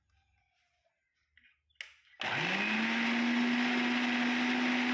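Electric mixer grinder with a stainless steel jar, pulsed to blend egg, oil and lemon juice into mayonnaise: a switch click about two seconds in, then the motor spins up quickly and runs loud and steady.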